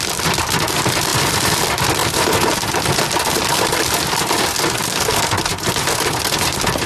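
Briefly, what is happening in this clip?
Hail and heavy rain pelting the car's roof and glass, heard from inside the cabin as a dense, steady clatter of countless small hits.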